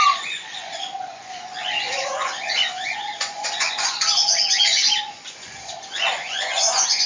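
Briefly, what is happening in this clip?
A shed full of caged budgerigars chattering, a continuous mix of many short chirps and calls with a wavering warble running underneath.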